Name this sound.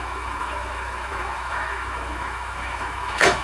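room tone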